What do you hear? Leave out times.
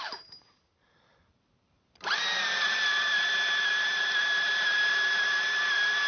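Makita 18V cordless portable bandsaw running and cutting through steel bar, a steady high motor whine that sags slightly in pitch under load.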